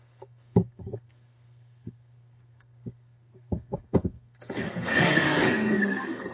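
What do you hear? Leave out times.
Cordless drill driving screws up through a ceiling light fixture's base into the ceiling.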